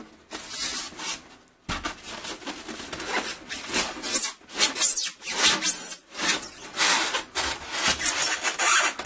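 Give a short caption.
White foam packing rubbing and scraping against a small aluminium-cased 3D printer as the printer is worked free of its foam insert.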